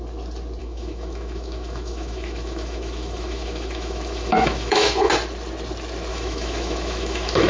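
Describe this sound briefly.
Tomato sauce simmering in a frying pan, with a wooden spatula stirring and knocking against the pan now and then.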